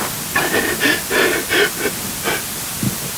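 A young man's faint, ragged breathing: a string of short gasps about half a second apart, with one more just before the end.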